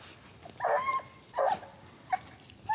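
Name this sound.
dog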